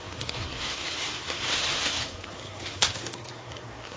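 Rustling and crinkling of wig hair as a long wig is handled and turned over in the hands, with a sharp click about three seconds in.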